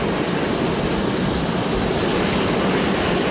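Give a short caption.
Small sea waves breaking and washing up a sandy beach and around low rocks.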